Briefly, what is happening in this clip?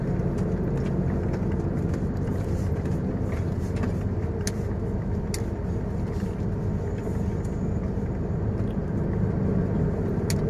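Steady engine and road drone of a truck heard from inside its cab while driving, with occasional light clicks.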